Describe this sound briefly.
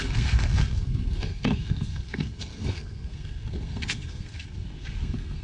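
Wind buffeting the microphone and water lapping against a kayak hull on choppy water, with scattered clicks and knocks.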